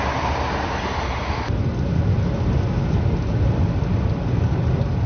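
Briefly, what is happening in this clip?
Highway traffic passing: trucks and cars going by.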